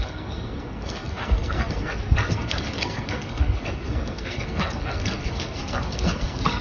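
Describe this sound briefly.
Two mixed-breed dogs playing, heard faintly, with many short yips and whines scattered irregularly throughout.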